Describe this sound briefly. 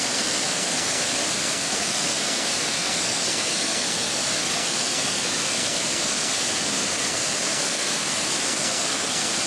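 Waterfall pouring over a stepped dam spillway into a churning pool: a loud, steady rush of falling water.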